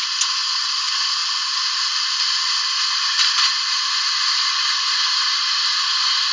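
Electric kettle heating water: a steady rushing hiss, with a couple of faint ticks.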